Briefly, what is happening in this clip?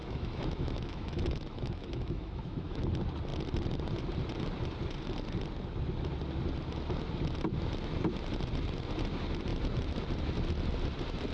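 Four-wheel-drive vehicle driving slowly through deep muddy floodwater, heard from inside the cab: the engine running under a steady wash of water sloshing and splashing against the body and underside, with a few sharp knocks as it goes over the uneven bottom.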